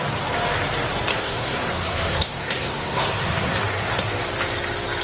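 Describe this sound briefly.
Chicken pieces frying in melted butter in a pan, browning: a steady sizzle with scattered pops and crackles. A few sharp clicks of metal tongs against the pan as the pieces are turned.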